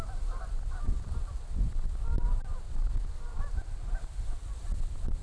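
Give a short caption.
A flock of tundra swans calling.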